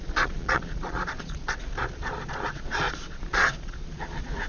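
Pen scratching on paper as a line of an equation is written out: a string of short, irregular strokes.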